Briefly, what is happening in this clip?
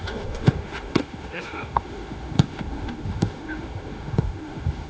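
Several sharp thuds of a football being kicked and caught, irregularly spaced.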